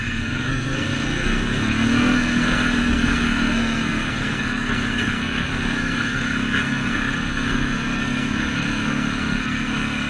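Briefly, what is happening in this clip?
Motorcycle engine running steadily as the bike climbs a gravel road, heard from a camera mounted on the bike.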